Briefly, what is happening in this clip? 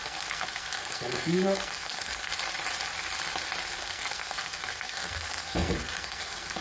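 Cime di rapa (turnip greens) sizzling in olive oil in a frying pan as a wooden spoon stirs and turns them: a steady frying hiss.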